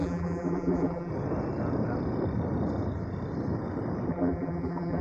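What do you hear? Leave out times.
Steady rush of wind on the microphone together with engine and road noise from riding along a road.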